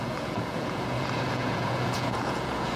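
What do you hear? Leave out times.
A vehicle going past.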